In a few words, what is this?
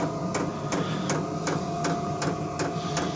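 diesel heater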